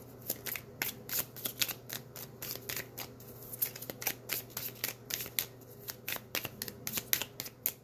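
Tarot deck being shuffled by hand, the cards clicking and slapping against each other in quick, irregular strokes, a few a second.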